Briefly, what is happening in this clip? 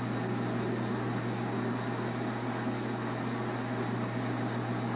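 Small metal lathe running steadily with a strong motor hum, while a parting tool cuts off a turned steam-engine spool valve from the bar stock.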